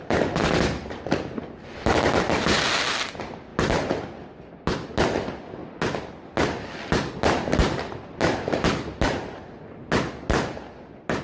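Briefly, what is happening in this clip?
Weco Time Machine firework cake firing.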